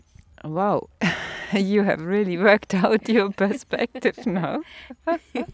in the grounds of Tusimpe Mission, Binga - ...daily life of a young woman in Binga...
Bulemu works in a local Supermarket and is currently the breadwinner for her family... here she describes for us how we can imagine the life of young women in Binga to look like...
By now Bulemu, is working as a volunteer in a kita in Bielefeld... she is one of 16 young people from the global Souths to participate in a South – North exchange programme at Welthaus Bielefeld in Germany...
Binga, Zimbabwe, November 2018